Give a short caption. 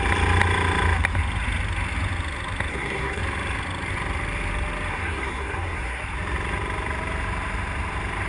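Go-kart engine running at racing speed, heard from the kart itself.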